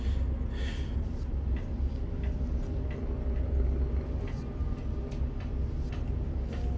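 Steady low rumble of a dockside container crane's machinery, heard from inside the operator's cab, with scattered light clicks and a faint steady whine coming in near the end.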